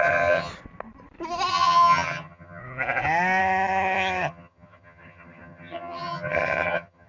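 Lambs and goat kids bleating: four separate calls, three of them quavering and one long and steady in the middle.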